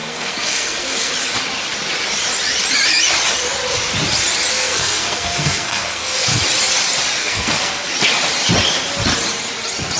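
1/10-scale electric off-road RC buggies running on a carpet track, their electric motors whining up and down in pitch as they speed up and slow down. In the second half come several sharp knocks.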